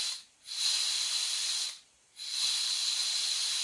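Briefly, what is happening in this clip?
Compressed air hissing steadily from a trigger-type tyre-inflator gauge's air line as it pressurises an HKS adjustable wastegate actuator, with a whistling edge to the hiss.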